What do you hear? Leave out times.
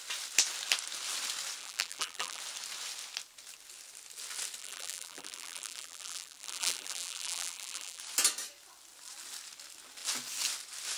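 Clear plastic film crinkling and rustling as it is pulled off a stainless steel fire bowl in its cardboard box, with a few sharp knocks from the handling.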